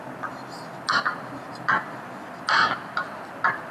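Chalk writing on a chalkboard: about six short, irregular taps and scrapes as the chalk strikes and drags across the board, faint, with quiet between strokes.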